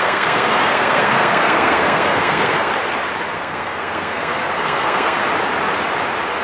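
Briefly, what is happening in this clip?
Small waves breaking and washing up onto a sandy shore among low rocks.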